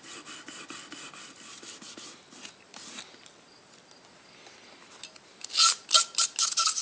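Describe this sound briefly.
Hand wet-sanding of a clock case's lacquered finish with 1200-grit wet-or-dry paper and water.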